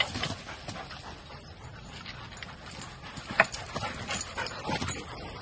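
Dogs scrambling over a wooden stile: a few sharp knocks of paws and bodies against the wooden rails, the loudest about three and a half seconds in, over a steady hiss.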